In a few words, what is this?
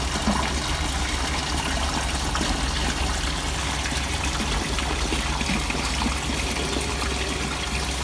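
trickling water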